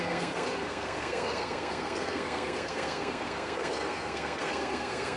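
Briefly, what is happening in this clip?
Hydraulic press power pack running steadily.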